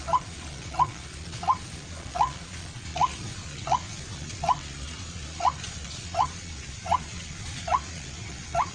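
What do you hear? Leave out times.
White-breasted waterhen calling.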